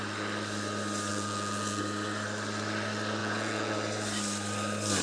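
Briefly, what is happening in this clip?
Atlas 80V brushless cordless lawn mower running, its blade cutting thick zoysia grass: a steady electric hum with a thin high whine.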